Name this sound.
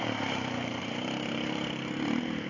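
ATV engine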